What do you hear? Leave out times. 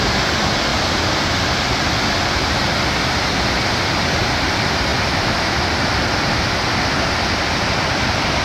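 Whitewater rapids of a mountain river rushing steadily below, a constant, even roar of water.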